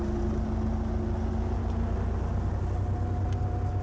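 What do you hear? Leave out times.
MTZ-82 tractor's four-cylinder diesel running steadily while driving under load, heard from inside the cab, with a deep rumble and a tone that slowly rises in pitch.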